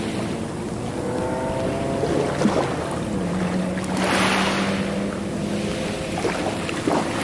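A ship's engine droning steadily across the water, a low hum with a fainter higher whine that rises slightly, over the wash of waves on the shore.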